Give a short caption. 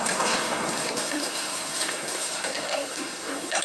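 Small irregular metal clicks and ticks of a spanner working a nut on a tractor's draft-link pivot.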